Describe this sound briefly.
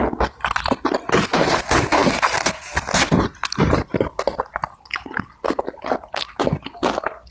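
A person chewing and crunching food close to the microphone.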